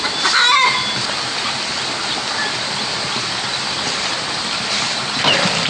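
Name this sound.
chicken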